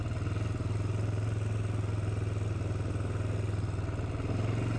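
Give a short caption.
Honda 400 sport quad's single-cylinder four-stroke engine running at low throttle while riding.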